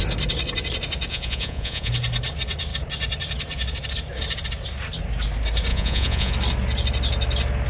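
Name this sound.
marker pen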